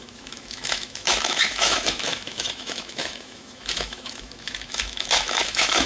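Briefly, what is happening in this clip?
Baseball cards being flicked and shuffled through by hand.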